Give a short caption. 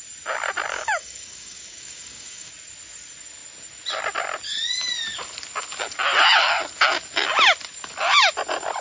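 A steady, high-pitched insect drone.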